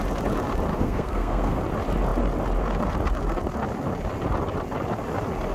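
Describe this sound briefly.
Wind buffeting the microphone on a moving motorbike, over the steady hum of its small engine and tyre noise.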